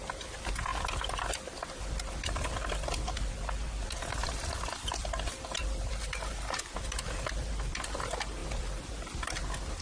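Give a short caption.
Screws being undone from the metal frame of a computer card cage, with irregular small metallic clicks and taps of screwdriver, screws and parts being handled, over a steady low hum.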